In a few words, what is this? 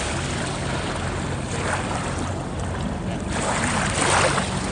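lake waves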